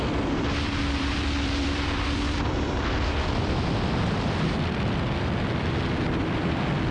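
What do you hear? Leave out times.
Aprilia motorcycle riding at road speed.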